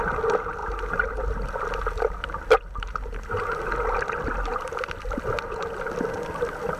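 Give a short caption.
Underwater noise picked up by a submerged camera: a steady muffled rush and gurgle of water, with a few sharp clicks.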